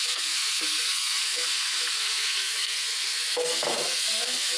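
Onion, ginger, garlic and chili mixture sizzling steadily in hot spiced oil in a steel pot while a silicone spatula scrapes and stirs it, with a short knock about three and a half seconds in.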